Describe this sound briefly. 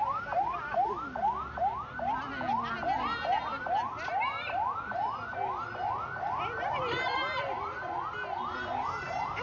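Ambulance siren sounding a fast yelp.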